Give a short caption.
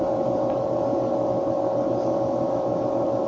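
Steady electrical hum made of several constant tones, unchanging throughout.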